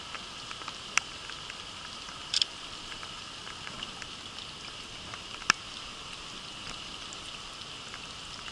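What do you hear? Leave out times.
Steady rain pattering, mixed with the rush of a shallow, rocky stream.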